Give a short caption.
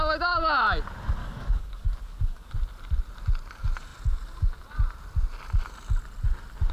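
Mountain bike riding a rough, frozen, snowy forest track, with heavy wind buffeting on the handlebar camera's microphone and the rattle of the bike.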